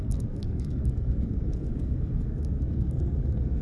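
Low, steady rumble with scattered faint high clicks and ticks: a muffled underwater ambience.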